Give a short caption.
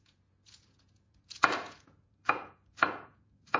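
Kitchen knife chopping garlic cloves on a wooden cutting board.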